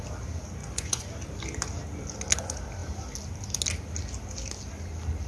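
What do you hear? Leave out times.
Two cats eating dry kibble: faint, irregular crunching and clicking as they chew, over a low steady rumble.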